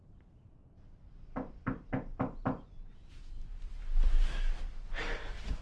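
Five quick knocks on a door, followed by a longer stretch of rustling and dull thuds.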